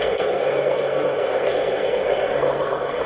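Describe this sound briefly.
O gauge model trains running on three-rail track, a steady whirring noise that slowly fades.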